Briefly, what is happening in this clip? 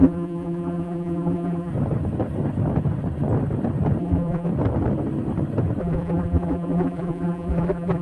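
Motorcycle engine running while the bike is ridden along a road, its pitch shifting a little as the throttle changes, with wind rushing over the microphone.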